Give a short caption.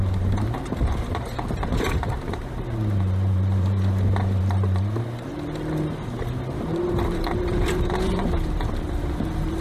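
Dodge Durango SRT's 6.4-litre HEMI V8 heard from inside the cabin, its note rising and falling as the throttle is eased on and off at low speed, over a steady rumble from rough ground, with occasional sharp knocks from the body and suspension over bumps.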